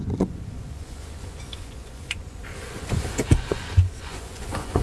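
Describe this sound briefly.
Gear knob being unscrewed and the gear selector cover plate and trim of a Rover P5B lifted off by hand.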